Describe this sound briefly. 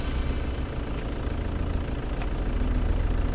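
A vehicle engine idling steadily.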